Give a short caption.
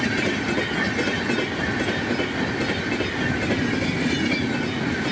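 Passenger coaches of an Indian express train rolling past at speed: a steady, loud rumble of wheels and rail, with a rhythmic clickety-clack of the wheels over rail joints.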